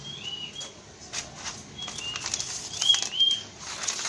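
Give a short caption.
Paper and plastic packaging rustling and crinkling in bursts as the kit's manuals and bagged cables are handled. Repeated short, high chirps sound throughout.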